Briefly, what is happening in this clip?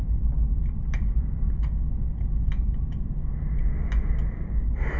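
Scattered light, sharp clicks and taps of handling over a steady low hum.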